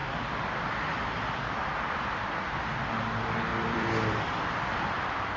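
Steady road traffic noise, with one vehicle's engine hum rising and fading about two and a half to three and a half seconds in.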